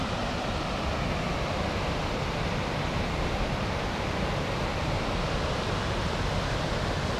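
Mountain creek rushing over rock ledges and small cascades: a steady, even noise of running water.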